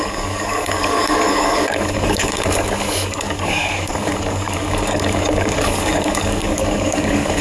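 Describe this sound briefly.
Mountain bike descending a dirt forest track: steady rumble of tyres on dirt and rattling of the bike, with many scattered sharp knocks from bumps and a low rush of wind on the microphone.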